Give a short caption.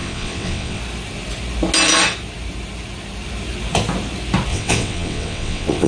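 Kitchen dishes, pots and cutlery clattering and clinking in irregular knocks, with a few short rushes of water, as from a tap.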